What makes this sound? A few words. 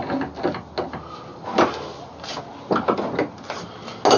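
spray can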